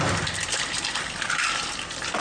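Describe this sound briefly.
Pots, pans and metal utensils clanking while eggs are prepared.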